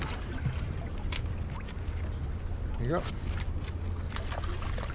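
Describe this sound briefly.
Steady low rumble of a small boat idling at sea, with scattered clicks and knocks of gloved hands working inside a lobster pot to pull out a crab.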